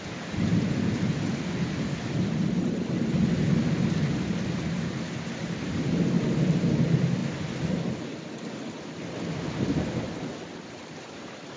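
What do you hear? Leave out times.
Heavy thunderstorm rain pouring steadily.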